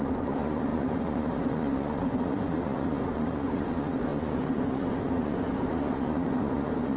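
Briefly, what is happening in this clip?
Steady road and engine noise inside a moving car's cabin, with an even hum that stays at one pitch.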